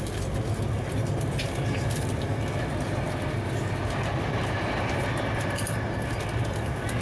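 Inside a moving Class 390 Pendolino electric train: the steady low rumble of wheels and running gear on the track, with a few faint clicks.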